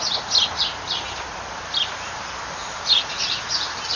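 Birds chirping: short, high notes in small quick clusters of two to four, heard several times over a faint steady outdoor hiss.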